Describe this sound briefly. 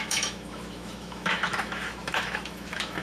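Kitchen handling clatter: a few short knocks and taps as a bottle, a bowl and a utensil are picked up and set down on the counter.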